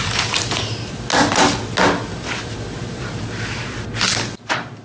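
Sheets of paper rustling as a stack is gathered on a tabletop, with a few sharp knocks as the stack is tapped on the table to square it.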